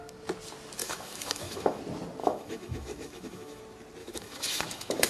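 Ballpoint pen scratching across paper as a document is signed, with irregular paper rustles and a few sharp small clicks.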